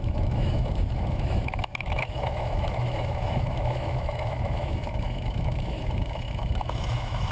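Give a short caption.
Wind buffeting a GoPro Hero 1 on a cyclocross bike riding fast over bumpy grass: a steady low rumble with the rattle of the bike over the ground.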